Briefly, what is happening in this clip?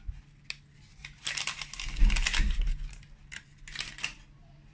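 A hand kneading and squishing flour into oily cake batter in a stainless-steel bowl, with soft rustling, scraping and light knocks against the bowl.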